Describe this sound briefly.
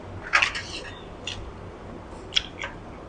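Close-miked eating sounds: chewing and mouth smacks, with about a dozen short, sharp clicks as chopsticks pick food from a soup bowl.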